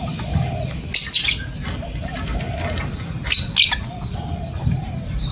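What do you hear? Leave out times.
Caged lovebirds chattering softly, broken by about eight sharp, shrill high calls.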